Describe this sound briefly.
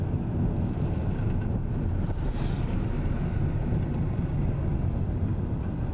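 Tuk-tuk engine running steadily under way, a loud continuous low rumble mixed with road noise, heard from the open passenger seat.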